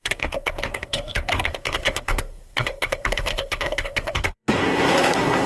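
A rapid, irregular run of sharp clicks, about eight to ten a second, with a short pause about halfway, stopping abruptly a little after four and a half seconds; a steady low hiss follows.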